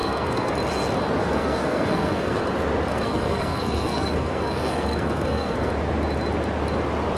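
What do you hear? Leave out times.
Steady rush of river water flowing over a rocky riffle.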